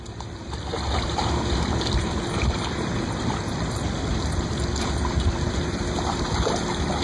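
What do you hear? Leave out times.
A dog wading into a pond and swimming, faint sloshing and splashing of water over a steady low background rumble.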